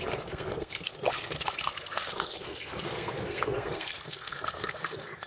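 Sea water splashing and sloshing close to the microphone as it dips by the surface beside an inflatable lilo, with some wind on the microphone. The sound cuts off suddenly near the end.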